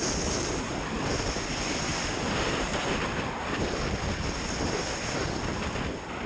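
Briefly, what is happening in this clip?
Wind rushing over the microphone of a camera carried by a skier running down a groomed piste, mixed with the skis sliding over packed snow, swelling and easing slightly through the turns.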